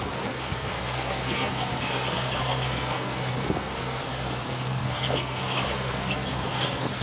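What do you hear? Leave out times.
Wind buffeting the microphone and water rushing along the hull of a Mini 650 sailing yacht under way, with a steady low hum underneath.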